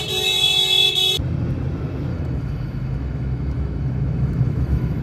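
A vehicle horn blares with a steady multi-tone sound and cuts off about one and a half seconds in. It is followed by the steady low rumble of a car driving, heard from inside the moving car.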